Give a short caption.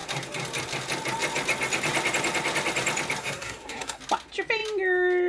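Ricoma multi-needle embroidery machine stitching chunky chenille yarn with a rapid, rattling run of needle strokes.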